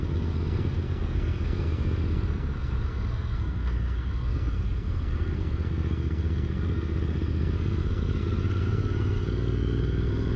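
Motorcycle engine running steadily at low road speed, heard from the rider's seat.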